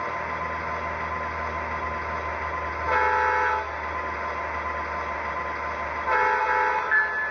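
Sound system of an MTH ES44AC model diesel locomotive playing a steady idling diesel engine sound, with two short horn blasts about three and six seconds in. A repeating ringing tone starts near the end.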